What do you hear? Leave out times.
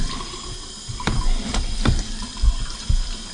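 Bathroom sink tap running.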